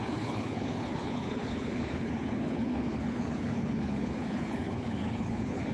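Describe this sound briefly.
Road traffic on a main road: tyre and engine noise from passing vehicles.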